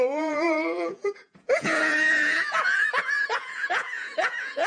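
Loud laughter: a wavering, squealing voice for about a second, then a high squeal that breaks into a run of rhythmic 'ha-ha' bursts.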